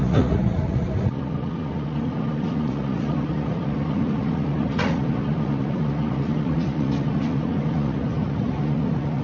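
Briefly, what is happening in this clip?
Kitchen prep sounds: a steady low hum under scattered clinks and knocks of utensils and skewers on a plastic cutting board.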